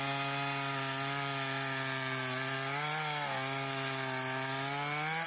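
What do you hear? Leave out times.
Stihl chainsaw running at full throttle, cutting into a tree trunk.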